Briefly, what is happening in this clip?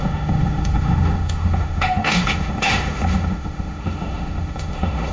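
A hand scooping soft vada batter in a stainless steel bowl: a few light clicks and taps against the steel.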